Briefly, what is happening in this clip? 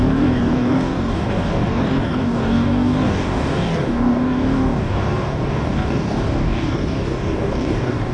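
ATV engine running under changing throttle while riding off road.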